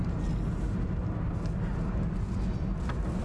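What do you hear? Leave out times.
Boat's outboard motor idling close by, a loud steady low rumble.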